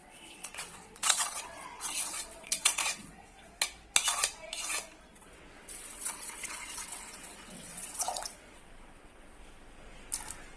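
Dry toor dal pouring into an aluminium pressure cooker, a run of sharp clicks and rattles as the lentils hit the metal. About five and a half seconds in, water is poured into the cooker for around three seconds.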